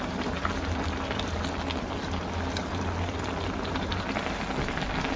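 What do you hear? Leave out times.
A pot of braised chicken with aged kimchi boiling uncovered, the spicy broth bubbling steadily with a dense patter of small pops.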